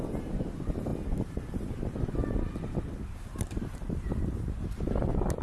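Wind buffeting the microphone in a steady low rumble, with one sharp knock about three seconds in. At the very end a boot strikes a rugby ball off a kicking tee.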